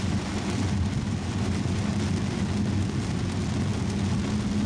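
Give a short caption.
Heavy rain falling on a Volvo S90's roof and windscreen, heard from inside the cabin as a steady dense hiss, over the low rumble of the car running on the wet road.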